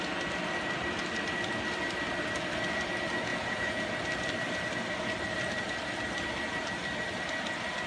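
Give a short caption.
Large-scale model train rolling along an outdoor garden railway track.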